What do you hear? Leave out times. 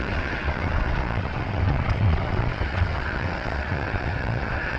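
Boeing 777-300ER's GE90-115B turbofans at takeoff thrust, heard from behind as it rolls down the runway: a steady, loud jet rumble with a deep low end.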